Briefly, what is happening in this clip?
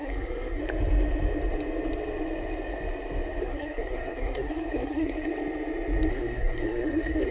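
Muffled underwater sound heard through a GoPro's waterproof housing: a steady hum with low rumbling swells and scattered faint ticks.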